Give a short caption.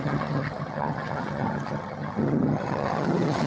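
Steam locomotive working a train.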